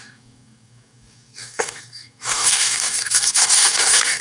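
Paper pages of a small booklet rustling as they are flipped over by hand, starting about halfway in.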